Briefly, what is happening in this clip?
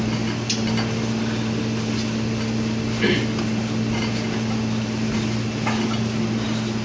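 Steady electrical hum of kitchen equipment, with faint knocks of a wooden rolling pin rolling out pasta dough on a plastic cutting board.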